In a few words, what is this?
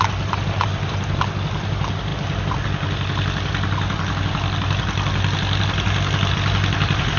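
tractor engine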